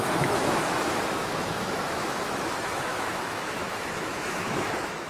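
Ocean surf: a steady rushing of breaking waves that fades out near the end.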